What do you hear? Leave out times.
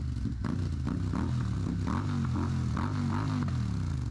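Royal Enfield Super Meteor 650's parallel-twin engine running loud through an aftermarket Rhino Racing exhaust.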